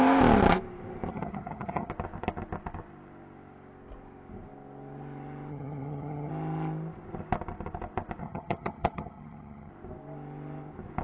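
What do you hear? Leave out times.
BMW 340i's B58 turbocharged straight-six with M Performance exhaust under way, rising and falling in revs through gear changes.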